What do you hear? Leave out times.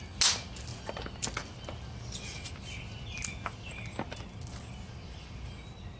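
Quartzite hammerstone striking a stone preform in hard-hammer flintknapping, detaching flakes: about fifteen sharp knocks and clinks at irregular intervals.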